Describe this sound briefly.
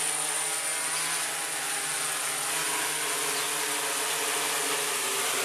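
Electric motors and propellers of a small multirotor toy copter buzzing steadily in flight, the pitch wavering slightly.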